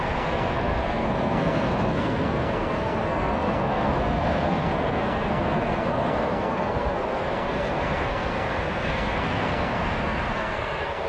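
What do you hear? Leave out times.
Passenger train coaches rushing past at high speed.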